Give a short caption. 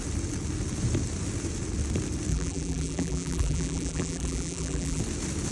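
Steady low rumble inside a car's cabin as it drives on a wet highway in heavy hurricane rain, with a hiss of rain and tyre spray over it.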